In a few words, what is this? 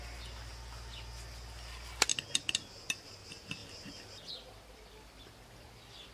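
birds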